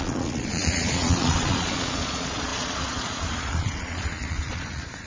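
Freezing rain falling with a steady hiss, with wind buffeting the microphone; the hiss swells for a moment about half a second in.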